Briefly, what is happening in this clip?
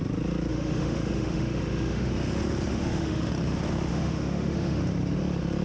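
ATV engine running under way, its note rising and falling with the throttle.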